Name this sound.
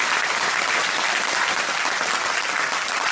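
applause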